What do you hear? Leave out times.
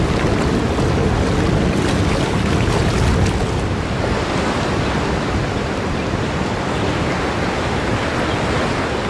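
Wind and sea water rushing and splashing around a sailboat under way.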